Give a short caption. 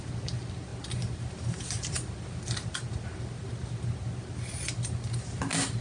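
Small scissors snipping through a strip of black construction tape to trim its edges straight.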